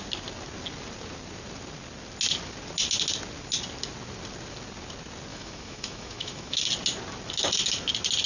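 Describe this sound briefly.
Small clicks and ticks from a 1:64 die-cast metal model car handled in the fingers as its tiny opening hood is worked at to pry it open. A few scattered clicks.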